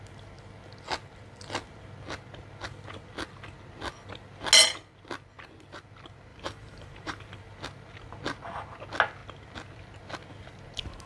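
Close-miked chewing of crisp blanched sea kale stems: repeated crunchy clicks as the stalks are bitten and chewed. A brief, loud rush of noise about four and a half seconds in.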